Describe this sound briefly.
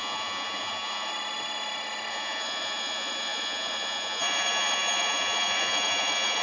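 Stepper motor (17HS4401) driving a pickup coil winder, spinning the bobbin as it winds magnet wire.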